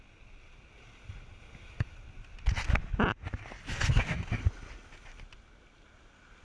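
Sea water washing against a rocky shoreline, with stronger surging splashes between about two and a half and four and a half seconds in. A few sharp clicks sound over it.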